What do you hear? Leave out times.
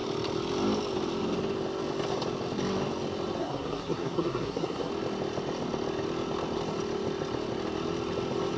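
Trail motorcycle engine running steadily under way.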